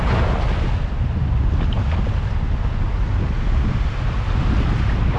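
Wind buffeting the microphone, a steady low rumble, over the wash of waves on the shore.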